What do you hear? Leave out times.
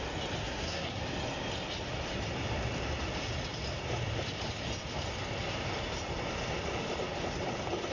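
Freight train of open wagons rolling past: a steady rumble and clickety-clack of wheels over the rails, with a thin wheel squeal at times, as the last wagons go by.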